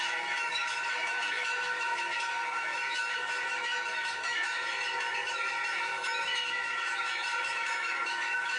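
Many tezutsu hanabi, hand-held tube fireworks, spraying sparks at once. They make a continuous loud hiss with steady whistling tones and light crackling through it.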